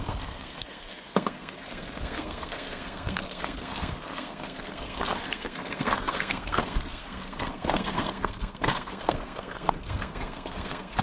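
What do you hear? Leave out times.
Scott Spark 960 full-suspension mountain bike ridden over a rocky, leaf-covered dirt trail: tyres crunching over stones and leaves, with irregular knocks and clatters from the bike as it hits rocks, over a steady low rumble.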